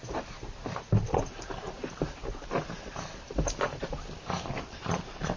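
A small dog wriggling and rolling on a carpet, its body and paws rubbing and scrabbling against the pile in short, irregular scuffs and rustles. Two louder knocks come about half a second in.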